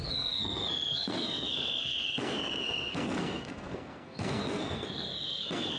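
Castillo fireworks display: a rapid series of bangs from bursting aerial shells, with two long whistles that fall slowly in pitch. The first whistle starts just under half a second in, the second about four and a half seconds in.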